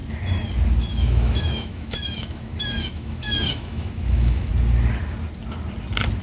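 A songbird repeats a short falling chirp about six times over some three seconds, each note louder than the last, over a low rumble. Near the end comes a single sharp snip of pruning shears cutting a vine stem.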